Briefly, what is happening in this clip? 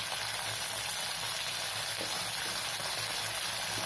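Sesame oil sizzling steadily in an aluminium kadai as slit whole brinjals fry in it.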